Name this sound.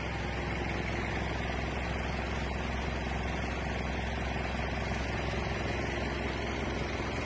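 diesel engine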